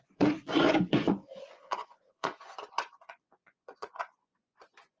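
Framework laptop expansion-card modules being worked out of their slots: a dense scraping, straining patch in the first second and a half, then scattered sharp clicks and taps as the cards are pried loose.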